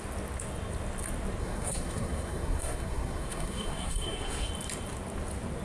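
Fingers squishing and mixing pea pulao rice on a stainless steel plate, with scattered small clicks and taps.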